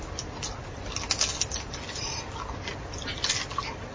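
Close-up chewing and biting on roast pork, with irregular short crisp crunches of crackling lechon skin over a steady low hum.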